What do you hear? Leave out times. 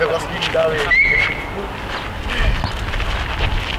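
A futnet ball being kicked and headed back and forth and bouncing on the hard court during a rally.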